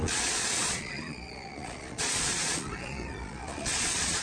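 Frog hopper ride's pneumatic air system hissing in three sharp bursts of released air, each under a second long and spaced about one and a half to two seconds apart, as the ride car is driven up and dropped on its tower.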